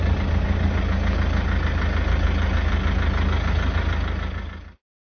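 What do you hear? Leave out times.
Four-wheel drive's engine running steadily, heard from a camera mounted on the vehicle.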